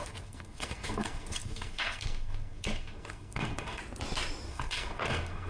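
A deck of tarot cards shuffled by hand: quick, irregular slaps and flicks of the cards against each other. Near the end the deck is cut into piles and set down on a table.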